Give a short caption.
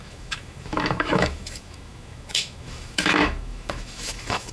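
Paper and twine being handled as the binding threads are tied together on a handmade paper journal: scattered rustles, taps and a few sharp clicks.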